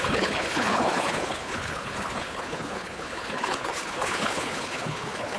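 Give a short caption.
Small sea waves washing in over a rocky shore: a steady rushing wash of water.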